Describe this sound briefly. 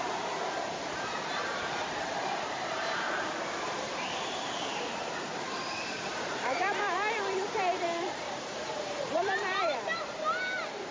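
Indoor pool hubbub.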